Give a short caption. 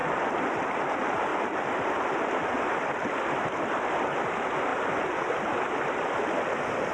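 Rushing white water of river rapids around a bamboo raft, steady and loud.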